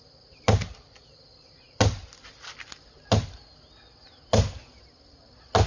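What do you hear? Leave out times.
Machete chopping into the base of a small tree trunk.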